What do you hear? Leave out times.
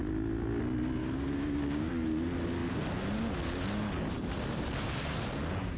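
Motocross bike engine heard up close from an onboard action camera. It revs up and backs off over and over, its pitch climbing and dropping through the gears around the track.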